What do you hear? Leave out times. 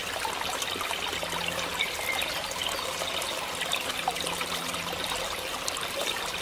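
Pot of sekanjabin syrup boiling hard under a layer of foam: a steady bubbling with many small pops.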